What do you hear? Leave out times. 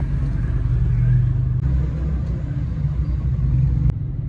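Low, steady background rumble with a hiss over it, jumping abruptly in level a few times.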